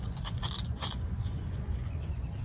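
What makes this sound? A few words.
opossum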